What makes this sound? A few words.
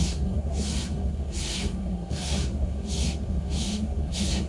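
blown air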